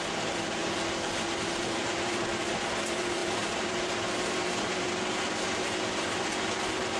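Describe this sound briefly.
Inside the cabin of a 2001 Ford Escort ZX2 on track: its 2.0-litre four-cylinder engine is running hard under load, together with wind and road noise.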